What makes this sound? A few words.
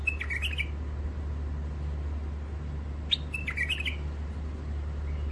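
bulbul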